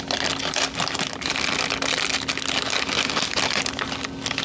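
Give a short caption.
Clear plastic zip bag of small parts crinkling as it is handled, a dense, irregular run of small crackles.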